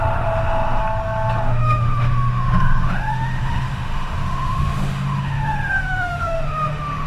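Emergency siren on a fire-rescue vehicle under way, over the steady hum of its engine and tyres. A steady multi-tone sound switches about one and a half seconds in to a wailing sweep that jumps up quickly and then falls slowly, twice.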